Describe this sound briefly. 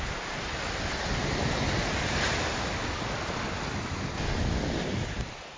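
Surf washing up on a sandy beach, with gusting wind buffeting the microphone in a heavy, uneven rumble.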